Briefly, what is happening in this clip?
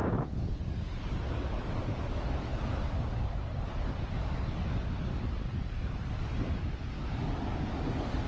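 Ocean surf washing up onto a sandy beach, a continuous wash of breaking waves, with wind buffeting the microphone and a rumble that rises and falls unevenly.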